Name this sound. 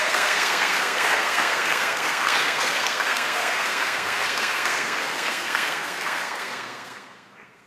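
applause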